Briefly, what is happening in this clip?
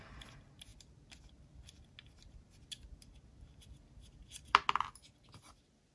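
Small metal clicks and taps of a folding knife's screws, pocket clip and driver being handled on a work surface.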